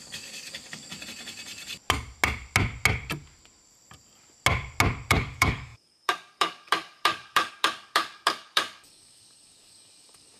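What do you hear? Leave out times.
Bamboo leaves rustling as a bamboo stalk is dragged down.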